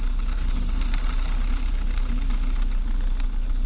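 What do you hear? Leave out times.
A car cruising along a highway, heard as a steady, loud rumble of road and wind noise with the engine underneath.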